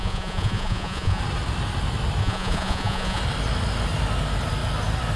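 Farmall Cub tractor's small four-cylinder engine running steadily as the tractor drives slowly past.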